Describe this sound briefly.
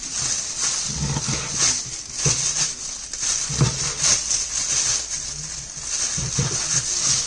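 Meat cleaver chopping raw pork on a wooden cutting board.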